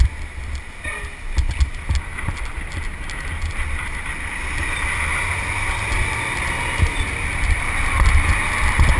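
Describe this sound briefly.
Wind and road rumble on a bicycle-mounted camera riding at speed close behind a dump truck, with the truck running just ahead. Every so often there is a sharp knock as the bike jolts over the road.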